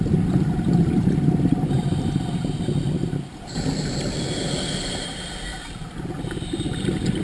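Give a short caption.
Scuba diver breathing through a regulator, heard underwater: long bubbling exhalations alternate with shorter hissing inhalations, about three breaths in all.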